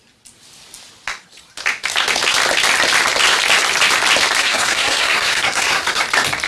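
Audience applauding. After a near-quiet start and one sharp click, the applause builds quickly at about one and a half seconds in, holds for about five seconds and fades near the end.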